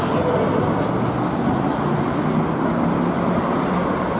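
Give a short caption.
Steady road traffic noise from passing cars.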